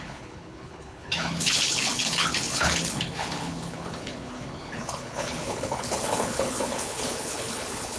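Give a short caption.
Shower turned on: a knock as the valve handle is turned.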